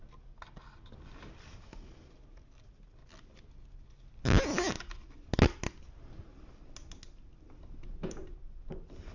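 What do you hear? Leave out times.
Plastic cable ties being ratcheted tight and their tails snipped off.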